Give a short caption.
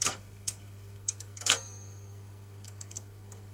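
Graetz Grazioso 7-inch record changer's mechanism cycling after the record has ended: a scatter of sharp mechanical clicks and clacks as the tonearm lifts and swings back to its rest.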